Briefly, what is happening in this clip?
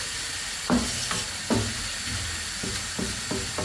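Wooden spatula stirring flour-dusted chopped vegetables in a nonstick frying pan, with irregular knocks and scrapes against the pan over a low frying sizzle. This is a vegetable roux toasting.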